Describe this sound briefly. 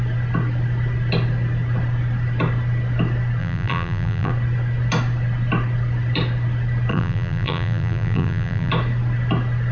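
Paper pendulum clock ticking steadily, its escapement giving an even run of light clicks, over a steady low hum.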